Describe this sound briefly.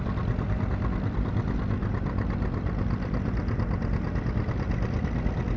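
Oliver row-crop tractor engine running steadily while pulling a plow.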